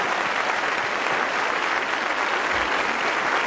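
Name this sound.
audience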